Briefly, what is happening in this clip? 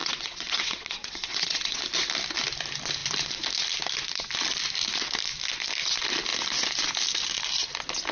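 Foil-lined plastic snack packet crinkling and tearing as it is pulled open by hand.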